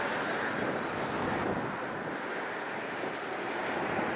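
Engine noise of an Airbus A319 twinjet on final approach for landing, a steady, even jet rush with no distinct tones.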